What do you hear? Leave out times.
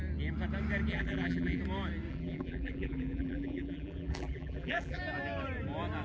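Distant voices of cricketers calling across an open field over a steady low rumble.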